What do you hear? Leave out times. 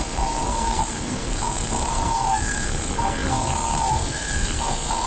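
Outdoor field ambience: a steady high-pitched insect trill over a soft hiss.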